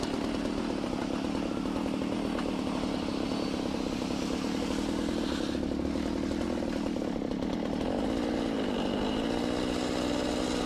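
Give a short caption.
Small two-stroke bicycle engine running under throttle.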